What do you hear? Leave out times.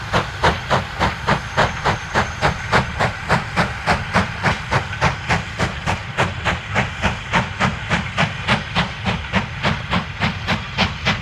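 Q class 0-6-0 steam locomotive No. 30541 working hard with a goods train.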